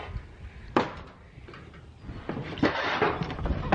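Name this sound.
footsteps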